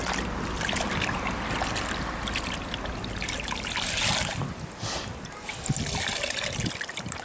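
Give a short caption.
White laundry being hand-washed in a bucket of water: wet cloth lifted out and pushed back in, with water trickling and splashing off it.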